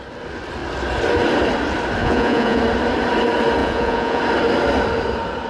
Soundscapes > Urban
Tram passing Recording 43
The sound comes from a tram moving along steel rails, produced mainly by wheel–rail contact, the electric drive, and braking systems. It is characterized by a low-frequency rolling rumble, and rhythmic rail noise with occasional high-pitched braking squeals as the tram passes. The recording was made outdoors near a tram line in Hervanta, Tampere, using recorder in iPhone 12 Pro Max. The purpose of the recording is to provide a clear example of a large electric vehicle pass-by for basic audio processing and movement-related sound analysis.
Rail, Train, Tram